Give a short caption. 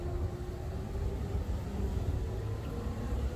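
Hong Kong Peak Tram funicular car running on its rails.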